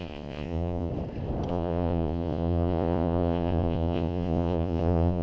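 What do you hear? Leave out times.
Mountain bike ridden over a rough, cracked track: a steady rush of wind on the camera microphone mixed with tyre rumble, and light rattling clicks from the bike.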